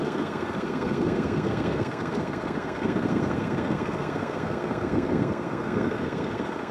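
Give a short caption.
Single-cylinder Kubota ZT155 diesel engine of a two-wheel walking tractor running steadily under load as its cage wheels churn a flooded rice paddy.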